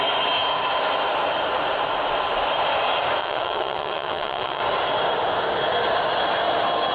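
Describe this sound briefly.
Jet aircraft engine noise.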